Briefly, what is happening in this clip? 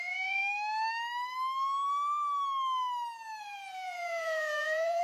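Fire engine sirens.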